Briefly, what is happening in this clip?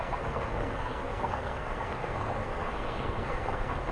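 Steady forest background hiss with a faint, fast-pulsing high insect trill and scattered small ticks.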